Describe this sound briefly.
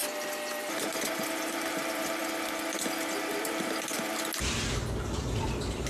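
Chef's knife slicing pork on a wooden cutting board: scattered light taps as the blade comes down on the board, over a faint steady hum.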